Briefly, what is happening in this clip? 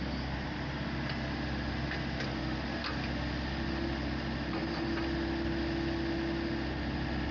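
Volvo ECR88D compact excavator running steadily while its boom, arm and bucket are worked and it swings, with a hydraulic whine that rises in and out under load. Several sharp metallic knocks come from the working gear.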